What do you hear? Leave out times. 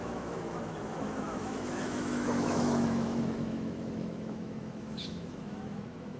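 Small birds chirping in quick, repeated short calls, in two spells.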